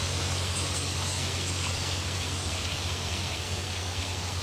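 Outdoor ambience at a reedy backwater: a steady soft hiss over a low hum, with a few faint, short, high bird chirps.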